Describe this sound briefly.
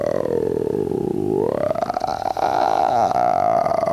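A man's voice in free vocal fry: a low, creaky rattle of the vocal folds held as one long sound.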